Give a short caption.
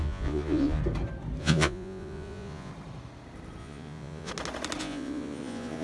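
Domestic Lahori Sherazi pigeons cooing over and over in low, rolling coos, with a few high falling chirps from another bird.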